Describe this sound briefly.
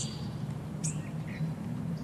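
Birdsong.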